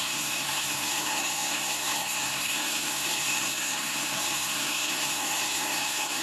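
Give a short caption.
Horizontal band sawmill running steadily as its blade cuts lengthwise through a large log: a continuous hiss from the blade in the wood with a faint steady whine beneath.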